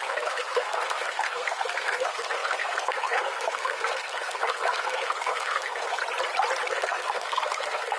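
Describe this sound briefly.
Stream water flowing over stones, a steady babbling that never lets up.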